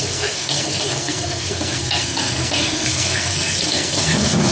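Chopped garlic frying in a wok with a steady sizzle, stirred with wooden chopsticks that tick against the pan now and then. The garlic is being fried until golden.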